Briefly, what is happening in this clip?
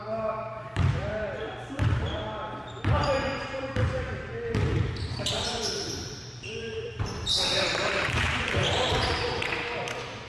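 Basketball dribbled on a hardwood gym floor in short repeated bounces, mixed with players' voices and court noise, echoing in the gymnasium.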